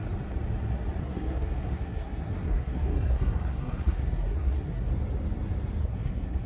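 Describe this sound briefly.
Truck driving along a dirt road, heard from inside the cab: a steady low rumble of engine and tyres.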